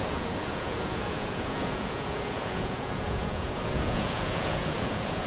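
Ocean surf breaking and washing over and around shoreline rocks, a continuous rushing that swells and ebbs slightly.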